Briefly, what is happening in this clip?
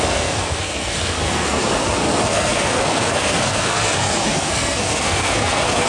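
Sea surf.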